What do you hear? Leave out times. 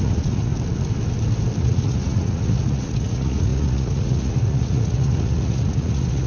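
Steady noise inside a car driving on a wet, icy highway: tyres hissing on the wet road over a low cabin rumble.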